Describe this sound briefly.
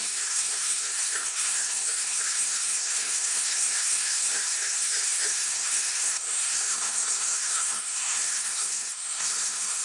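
Electric angle grinder with an abrasive disc grinding a steel blank, a harsh steady grinding noise over the motor's whine, which rises and falls in pitch as the disc is pressed into the metal. The sound breaks off briefly a couple of times and carries straight on.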